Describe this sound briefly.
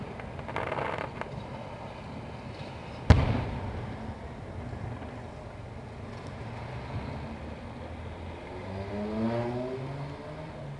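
Aerial fireworks shells bursting overhead.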